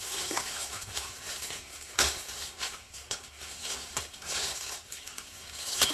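Clear plastic packaging bag crinkling and rustling as it is pulled off a plastic booster seat, with two sharper crackles, about one and a half seconds in and near the end.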